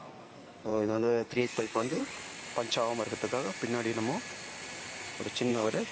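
Electric hammer drill with a 3.5 mm bit spinning up about one and a half seconds in, its whine rising and then holding steady before it stops near the end.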